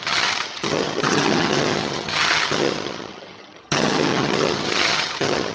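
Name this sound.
fireworks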